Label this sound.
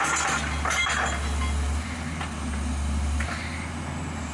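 vibratory pile hammer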